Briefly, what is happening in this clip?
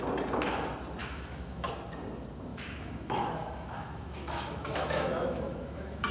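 Pool balls clacking against each other and the table as they are gathered into the rack. There are about ten sharp knocks, spaced irregularly, each ringing briefly in a large room.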